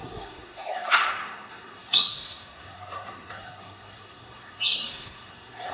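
Baby macaques giving several short, high squeaky calls, some sweeping sharply up in pitch and others sliding down.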